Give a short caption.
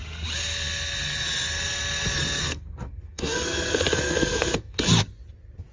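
Cordless drill with a small bit running in several separate runs, each a steady whine.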